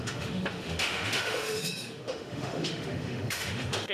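Gym noise with repeated metallic clinks and knocks of weights and machine plates, one sharp clank near the end.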